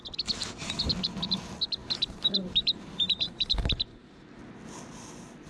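Young Serama bantam chick peeping: a quick, uneven run of short, high peeps for about four seconds. A bump against the camera comes near the end of the peeping.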